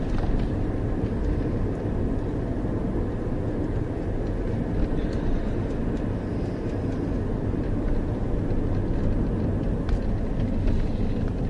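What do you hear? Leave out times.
Steady low rumble of a car's engine and tyres on the road, heard from inside the cabin while driving slowly.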